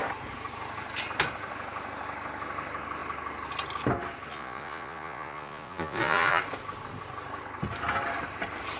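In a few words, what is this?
tractor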